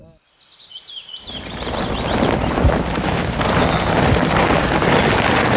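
A few bird chirps as the sound fades in, then a rush of noise that builds steadily louder with scattered clicks and ticks: a mountain bike approaching along a dirt trail.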